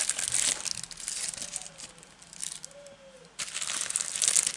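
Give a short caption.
Thin clear plastic stamp sheets crinkling and crackling as they are handled and turned over.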